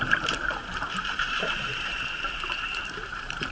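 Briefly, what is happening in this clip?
Scuba diver breathing through a regulator underwater.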